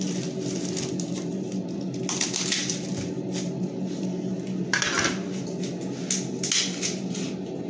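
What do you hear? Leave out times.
Steady hum of a kitchen appliance, with light clicks and clatter of kitchen things now and then.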